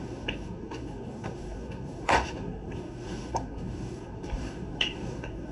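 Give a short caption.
Scattered sharp clicks and taps of hands handling things, about a dozen.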